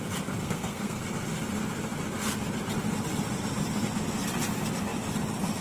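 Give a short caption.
Combine harvester's diesel engine running steadily under load as it cuts rice paddy, a loud continuous drone with the clatter of the machine's cutting and threshing works.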